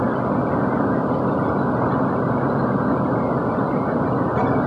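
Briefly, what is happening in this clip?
A steady rushing noise with no rhythm, like a fan or other constant background hum, broken by a few faint short knocks.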